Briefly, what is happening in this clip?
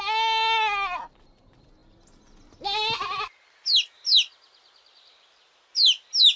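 A run of animal calls.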